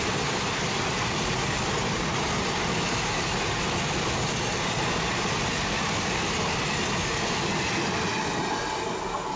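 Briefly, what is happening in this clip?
WAG7 electric locomotive's horn sounding one long blast at speed.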